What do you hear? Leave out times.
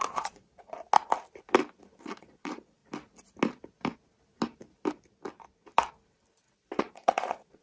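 Close biting and chewing of white edible chalk cubes.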